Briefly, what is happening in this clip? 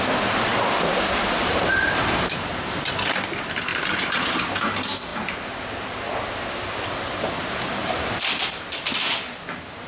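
Steady hiss of room noise fading in.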